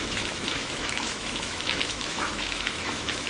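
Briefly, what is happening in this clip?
Steady rain falling, a constant hiss with many individual drops ticking through it.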